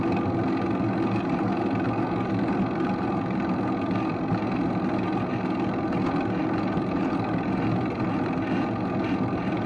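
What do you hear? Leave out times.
Loud, steady drone of a motor vehicle engine, unchanging in pitch and level throughout.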